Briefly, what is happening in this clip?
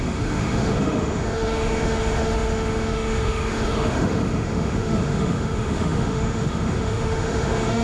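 Honda CBR250RR's 249 cc inline-four engine running on the road.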